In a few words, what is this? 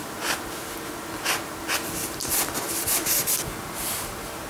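paint marker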